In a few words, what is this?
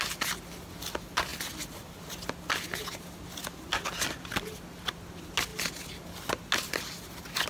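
playing cards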